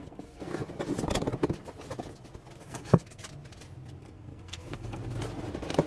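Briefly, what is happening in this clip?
Hands handling a boxed Sentinel action figure's plastic parts and its packaging tray: irregular rustling and crinkling with light plastic clicks and knocks.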